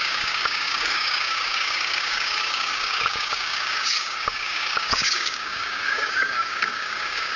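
A steady mechanical hiss, with the knocks and clatter of rescue gear being handled and set down on pavement, the sharpest knocks a little before and just past halfway.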